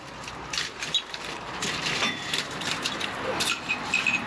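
Brick wall being knocked apart by hand: hammer knocks on brick and mortar, with loosened bricks and rubble clinking and scraping as they come away.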